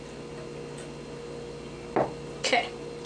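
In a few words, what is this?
mixing bowl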